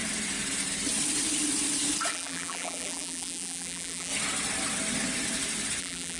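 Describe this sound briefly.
Tap water running into a non-stick saucepan, filling it, with the flow swelling louder a few times.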